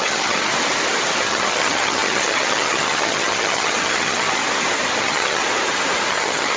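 Waterfall and cascade of a mountain creek: water rushing steadily over rock ledges, a constant even roar.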